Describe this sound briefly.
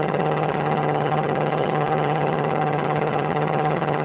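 Film projector running: a steady mechanical whir with a constant whine and hiss that does not change.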